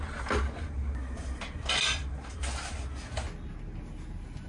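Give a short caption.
A few hard clattering knocks and clicks of bike helmets being hung on the metal hooks of a wooden wall rack.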